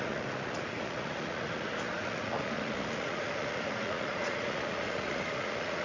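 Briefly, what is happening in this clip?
Semi truck diesel engine idling steadily, with a few light clicks.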